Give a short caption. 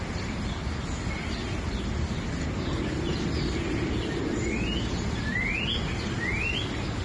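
Shallow forest stream flowing over its bed, a steady rushing hiss. Birds call over it with short rising chirps.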